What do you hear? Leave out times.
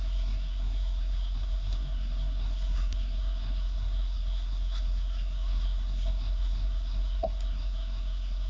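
Steady low drone of the 6.7-litre Power Stroke V8 turbo-diesel idling, heard from inside the cab.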